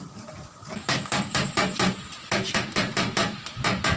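A rapid series of sharp, clattering knocks, about four a second, starting about a second in.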